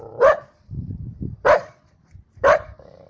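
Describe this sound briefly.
A dog barking.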